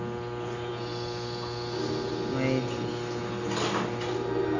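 Steady electrical hum with faint voices in the background, and a brief sharp sound about three and a half seconds in.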